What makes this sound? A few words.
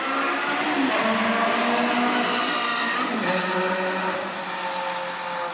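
car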